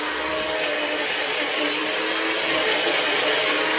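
Tiny electric blender running steadily as it crushes Oreo cookies, a steady motor hum whose pitch steps up slightly about two seconds in.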